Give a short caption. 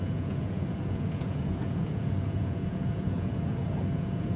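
Steady low hum of a Boeing 737-800 aircraft cabin after landing, with a faint steady whine above it.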